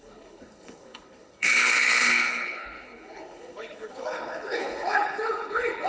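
Basketball scoreboard horn sounding once for about a second during a timeout, a loud buzz whose sound fades away in the gym's echo. Voices talk after it.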